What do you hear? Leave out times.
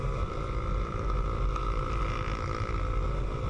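Motorcycle engine running at a steady cruising pace with constant wind rumble on the microphone.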